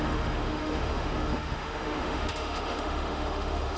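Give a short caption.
Heavy rotator tow truck's diesel engine idling steadily.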